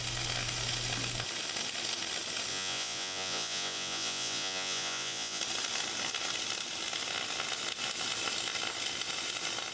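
Flux-cored arc welding with an all-position E71T-1 wire under 100% CO2 shielding gas at 275 amps and 29 volts: the arc runs steadily, giving off a continuous sizzle.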